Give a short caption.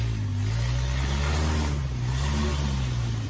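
Long-tail boat's engine running loud, its pitch repeatedly dipping and climbing back as the throttle is eased and opened.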